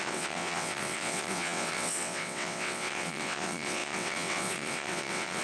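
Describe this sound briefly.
Motorized treadmill running with a steady hum while a Labrador's paws tap on the moving belt in an even walking rhythm.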